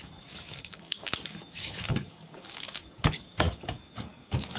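A pet monkey's fingers picking at and tearing a small white crumbly piece: light crinkling and tearing with irregular sharp clicks and a few dull knocks.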